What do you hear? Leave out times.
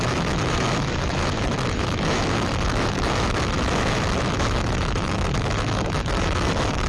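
Demolition derby cars' engines running and revving, buried in heavy wind buffeting on the microphone that keeps the sound loud and distorted throughout.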